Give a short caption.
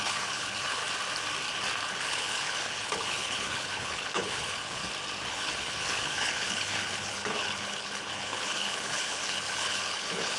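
Marinated buffalo meat strips sizzling steadily in hot oil with ginger and garlic as they are stir-fried.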